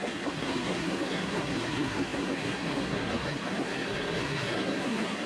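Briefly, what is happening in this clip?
A long CN freight train's cars rolling steadily past: autoracks, tank cars and covered hoppers, their steel wheels running on the rails.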